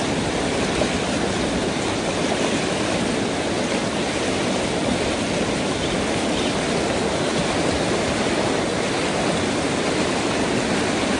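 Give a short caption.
Fast river water rushing over rocks in rapids.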